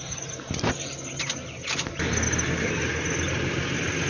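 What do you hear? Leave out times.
Steady high-pitched insect chirring over the bush, with scattered light clicks and knocks.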